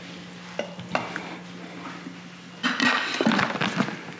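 Clinks, knocks and clatter of hard objects being handled and set down, starting about two and a half seconds in after a quiet stretch with a faint steady hum.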